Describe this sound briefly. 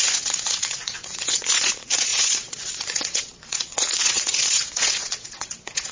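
Small plastic packets of diamond-painting drills crinkling as they are handled and sorted, in a run of irregular crackly rustles with a few short lulls.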